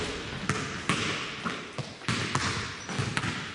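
Basketballs bouncing on a hardwood gym floor, irregular dribbles about once or twice a second, each bounce echoing in the large gym.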